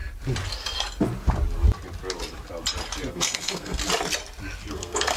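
Laughter and low voices, with scattered clinks and knocks of debris and broken bits shifting on a littered floor as it is walked over, and a couple of low thumps about one and a half seconds in.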